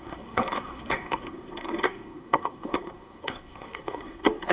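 Irregular clicks and knocks of hard plastic as the electrical connection box of a split-system indoor unit is fitted back into place, with one sharp, louder click near the end.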